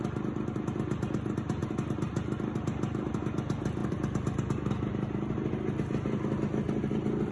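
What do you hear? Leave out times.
Vespa 50 Special's two-stroke single-cylinder engine idling through a performance exhaust pipe, giving a sporty sound.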